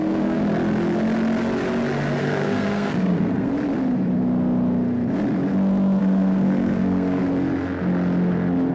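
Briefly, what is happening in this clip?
Car engine running hard under acceleration, heard from inside the cabin.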